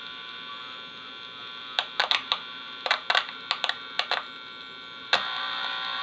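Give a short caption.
Electrical buzz from the room lights, picked up by a crystal radio and played through an amplifier probe, with sharp clicks and crackles scattered through it as contact is made.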